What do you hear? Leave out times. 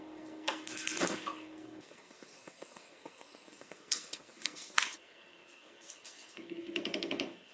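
Kitchen sounds: a wooden spoon scraping wet vegetable batter out of one ceramic bowl into another, with soft squishing and small taps.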